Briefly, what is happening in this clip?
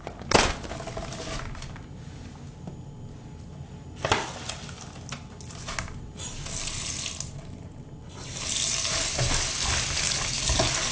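Scattered clicks and knocks of kitchen work.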